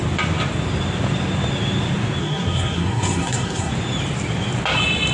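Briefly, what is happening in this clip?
Steady low background hum with faint high bird chirping.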